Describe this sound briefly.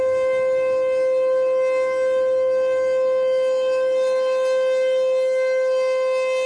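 American Signal T-128 rotating siren sounding a steady full-alert tone. Its pitch holds level, and the sound swells and dips a little as the horn head turns.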